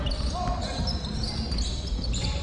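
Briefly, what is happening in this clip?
Basketball game in a large gym: the ball dribbling on a hardwood court, players' footsteps and indistinct voices, all echoing in the hall.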